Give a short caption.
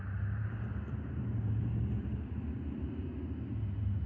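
GE AC44C6M diesel-electric freight locomotive running under power as the train departs, a low steady rumble.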